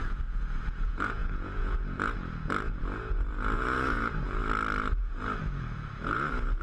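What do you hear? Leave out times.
A 450cc motocross bike's engine racing, its revs climbing and dropping again and again as the rider works the throttle and shifts. Steady wind rush on the helmet microphone, with clatter and knocks from the bike over the bumps.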